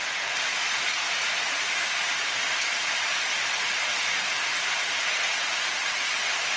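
Steady sizzling hiss from a pot of food cooking on a homemade tin-can wood stove, with two light clicks about a half and two and a half seconds in.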